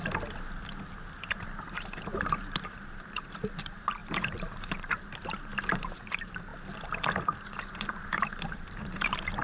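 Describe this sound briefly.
Sea kayak moving through choppy water, heard from a camera on its bow deck. Small waves slap and splash against the hull at an irregular pace over a steady wash of water noise, with the paddle blades dipping in on each stroke.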